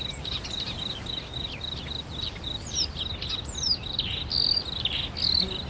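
Small birds chirping: many short chirps and quick falling whistles, over a steady high pulsing trill.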